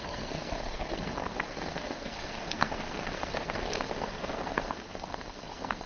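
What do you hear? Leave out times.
Metal tongs knocking and scraping in a glass dish of thick batter as a banana is coated, a series of separate taps.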